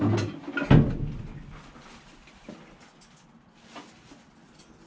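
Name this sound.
knocking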